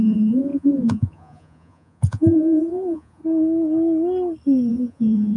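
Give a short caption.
A woman humming a tune with her mouth closed.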